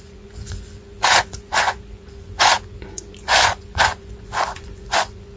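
Plastic layers of a Sloppy Cube twisty puzzle clacking as they are turned and shifted by hand: about seven short, sharp clicks, starting about a second in.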